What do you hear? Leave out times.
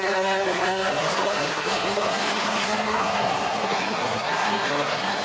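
Several four-cylinder front-wheel-drive mini stock race cars racing, their engines making a loud, steady, layered drone.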